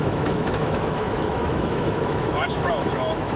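Strong tornado wind rushing steadily around a moving storm-chase vehicle, a loud even rumble with hiss, as debris blows past.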